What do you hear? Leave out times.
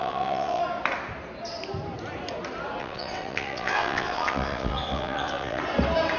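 A basketball bouncing on a hardwood gym floor now and then, over a steady murmur of spectators' voices in a large echoing gym.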